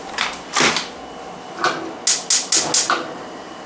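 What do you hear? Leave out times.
A few knocks of things being set down on the counter and stovetop.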